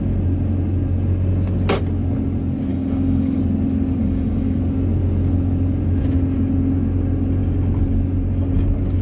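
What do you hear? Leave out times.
Wheeled excavator's diesel engine running steadily, with its hydraulics working the arm and bucket as it digs a trench, heard from inside the cab.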